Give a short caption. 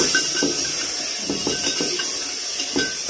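Metal spoon stirring and scraping in a round metal cooking pot, with a dozen or so short clinks against the pot's side over a steady hiss. Chopped tomatoes are being fried into spiced onion-garlic paste.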